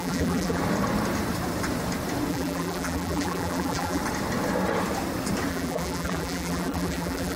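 Mixed rain and snow falling, with scattered small irregular ticks as the wet flakes and drops land, over a low steady hiss. A short louder rustle comes about four and a half seconds in, followed by two sharper clicks.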